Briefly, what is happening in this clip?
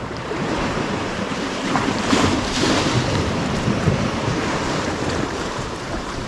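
Sea waves washing against a rocky shoreline, with wind buffeting the microphone; the wash swells and eases a couple of times.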